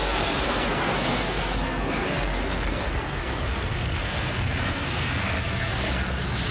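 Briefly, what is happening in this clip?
Loud vehicle noise.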